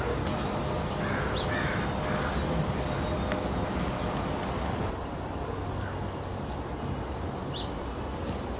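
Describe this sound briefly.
Birds calling.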